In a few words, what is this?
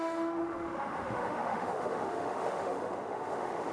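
passing train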